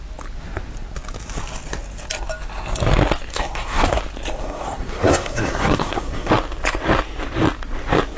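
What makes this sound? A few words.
ice eating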